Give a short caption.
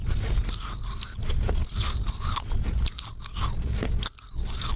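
Close-miked biting and chewing of a chunk of Chinese loess clay: dense, irregular crunching and crackling, recorded on a lavalier microphone held at the mouth, over a steady low rumble.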